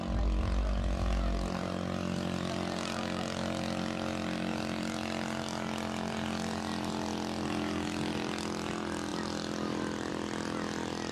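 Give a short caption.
Racing outrigger bangka's Kress engine running flat out in a steady high drone as the boat speeds across the water.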